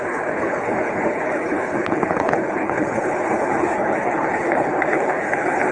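Steady rumble and hiss of a sleeper train heard from inside a compartment, with a few light clicks about two seconds in.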